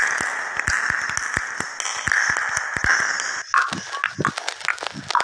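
Irregular sharp taps and clicks of a pen tip on paper over a hard surface, a few every second. About three and a half seconds in, the background hiss drops away and the taps turn shorter and slightly ringing, with a few soft low thuds.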